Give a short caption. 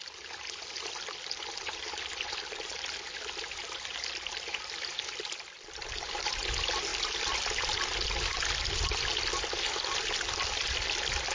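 A small stream of water pours over a concrete ledge into a shallow pool with a steady splashing trickle.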